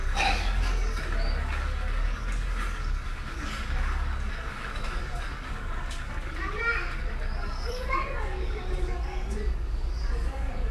Corso Roma, Serra De Conti AN, Italia - the stroller and the truck
Ambience of the street, a stroller coming form distance and a truck passing very noisy and loud.
(Binaural: Dpa4060 into Shure FP24 into Sony PCM-D100)